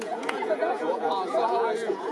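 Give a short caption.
Many voices talking at once around a rugby pitch: a steady babble of overlapping chatter from spectators and players, with no single voice standing out.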